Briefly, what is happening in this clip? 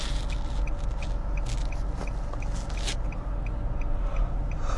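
Inside a moving Nissan sedan: a steady low rumble of engine and road.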